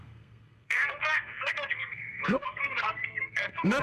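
Speech coming through a mobile phone's speaker held up to a microphone: thin, narrow-band telephone voice. It starts about a second in, after a short lull.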